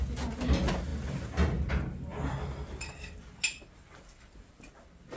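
Irregular knocks and clatter of objects being handled over a low rumble, then a brief high ringing note and a sharp click about two and a half seconds in, after which it goes quiet.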